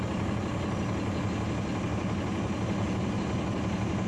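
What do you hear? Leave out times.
Caterpillar C13 ACERT inline-six diesel engine of a 2009 NABI 416.15 transit bus running steadily, heard from on board the bus.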